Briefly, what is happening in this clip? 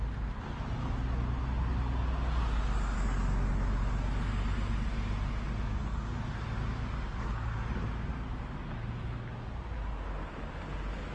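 City road traffic on a wet street: cars passing one after another, their tyres hissing on the wet asphalt.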